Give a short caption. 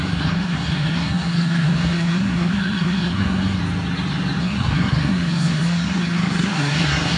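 A steady low mechanical drone, like a machine running, is the loudest sound throughout.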